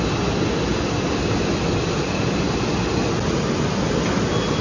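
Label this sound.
vehicle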